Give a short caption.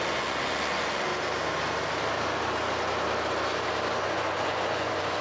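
Hard plastic wheels of a child's tricycle rolling on a concrete floor.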